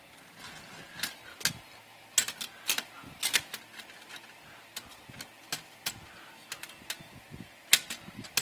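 Irregular sharp clicks and clacks of metal parts on a Smith Corona electric typewriter's carriage being handled and fitted back together after its paper-pan brackets were bent to raise the rear feed rollers. The loudest clacks come near the end.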